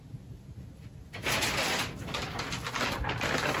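Paper rustling and crinkling as a sheet of pattern paper is picked up and handled, starting about one and a half seconds in after a quiet moment.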